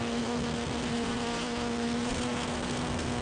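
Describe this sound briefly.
Electric motor and propeller of a radio-controlled Tucano model plane whining at one steady pitch, heard from a camera on board the plane, with a steady rush of wind over the microphone.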